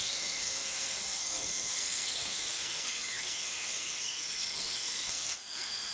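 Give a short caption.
DeWalt DWE7491 table saw running, its blade being raised up through a clamped plywood zero-clearance insert to cut the blade slot.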